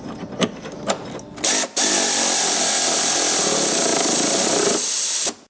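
A power drill-driver runs steadily for about three and a half seconds, spinning a bolt into a tow bar side bracket on the chassis rail, then stops suddenly. A few light metallic clicks come before and after it.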